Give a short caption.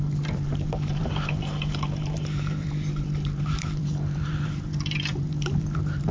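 A steady low hum from the boat.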